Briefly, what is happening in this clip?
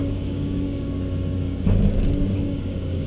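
Cat 324D long-reach excavator's six-cylinder diesel engine running steadily under working load, heard inside the cab.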